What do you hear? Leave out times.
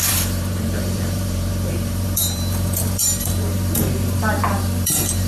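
Metal surgical instruments clinking several times, with a few short rustles, over a steady low hum.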